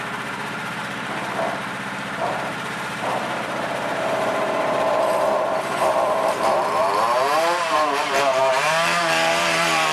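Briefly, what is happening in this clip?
Small gasoline engine running at a steady speed.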